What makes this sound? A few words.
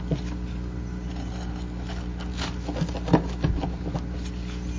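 bread crust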